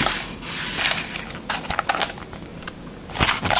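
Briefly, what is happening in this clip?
Clear plastic blister tray of foam ear tips handled in the fingers, crinkling and clicking in several short bursts with quiet gaps between them.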